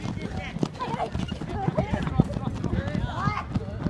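Boys' voices shouting and calling out across a football pitch during play, with a few sharp knocks in between.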